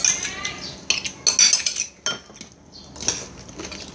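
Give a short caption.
Metal spoons and a ladle clinking and scraping against ceramic bowls and plates as food is served and eaten.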